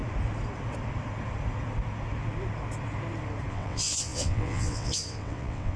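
Hydraulic tail lift lowering a truck's rear door-ramp, with a steady low mechanical hum and a few short hissing sounds about four to five seconds in.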